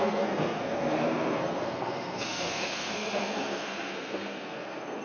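A passenger train running on rails. About two and a half seconds in, a sudden loud hiss starts and then slowly fades.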